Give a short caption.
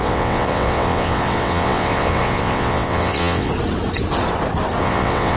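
Outdoor dawn ambience.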